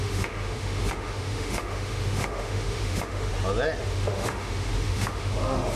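Chef's knife dicing an onion on a wooden cutting board: evenly spaced chops, about three every two seconds, each blade stroke knocking on the board.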